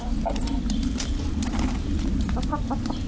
Netzow, Templin, Deutschland - hen-coop, roosters
village Netzow, hen-coop, impressive big roosters carking
(Sony PCM D50, Primo EM172)
Templin, Germany, 18 December 2016